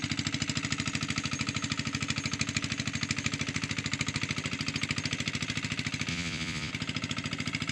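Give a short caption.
Engine of a two-wheeled hand tractor running steadily under load as it works a flooded rice paddy, with an even, unbroken firing pulse.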